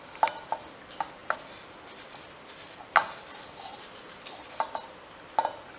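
A wooden spatula knocking and scraping against a non-stick pan and the rim of a steel mixer jar as dry-roasted rice flakes and oats are tipped out, giving a string of irregular sharp knocks, the loudest about three seconds in.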